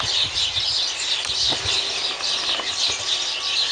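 A flock of sparrows chattering in a tree, with many short chirps overlapping into a continuous noisy chorus. A few sharp clicks stand out from it.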